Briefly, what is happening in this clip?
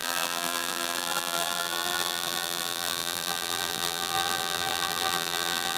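Electric motor with a 4:1 reduction gearbox turning a four-blade model-aircraft propeller on a thrust test stand: a whine with several stacked tones.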